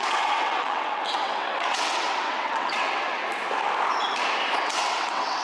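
One-wall racquetball rally: the ball is struck by racquets and rebounds off the wall and floor, giving sharp pops roughly every half second to a second over steady background noise.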